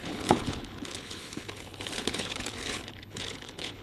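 Paper packaging crinkling and rustling as it is handled and unfolded, in irregular crackles with a sharper one about half a second in.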